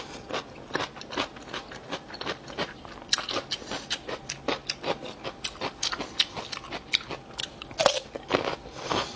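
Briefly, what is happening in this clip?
A crisp raw fruit cucumber being bitten and chewed close to the microphone: a steady run of fast, wet crunching chews.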